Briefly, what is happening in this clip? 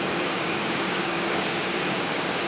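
Airbus A320 airliner's twin jet engines running steadily at low thrust while it taxis: an even rush of jet noise with a faint, unchanging hum.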